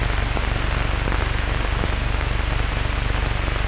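Steady hiss of an old cine film soundtrack, with a low hum and a few faint clicks of crackle.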